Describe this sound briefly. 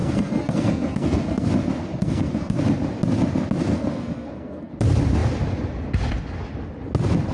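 Aerial firework shells bursting in rapid, overlapping succession: a dense, continuous barrage of bangs.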